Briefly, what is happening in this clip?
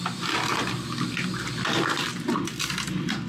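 Blue protective plastic film crackling and rustling as it is peeled off a stainless steel dishwasher front, in irregular crackles, over a steady low hum.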